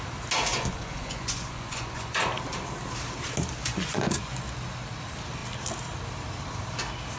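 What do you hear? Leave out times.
Short, sharp clicks and knocks at irregular intervals as a chicken carcass is cut and handled on a wooden table.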